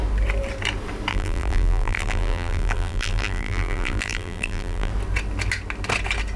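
Irregular small clicks and taps of metal tweezers and hands against the plastic body and battery box of a toy dog, over a steady low hum.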